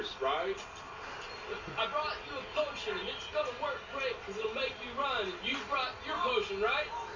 Qualla Dr. Boulder CO - PWR OUT!